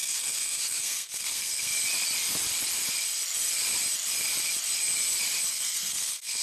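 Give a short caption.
Angle grinder grinding a leaf-spring steel knife blank.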